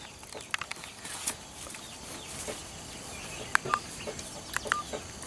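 Chicken clucking in short, scattered clucks, coming more often in the second half.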